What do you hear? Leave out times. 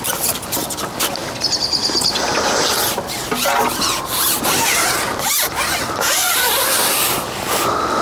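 Fishing pole being handled as groundbait is cupped in: irregular quick clicks and rasping scrapes of the pole rubbing through the hands and against the kit.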